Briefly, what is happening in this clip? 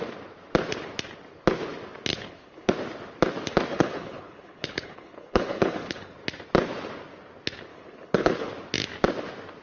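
A Lesli "Stroboboom!" 36-shot 20 mm salute cake firing.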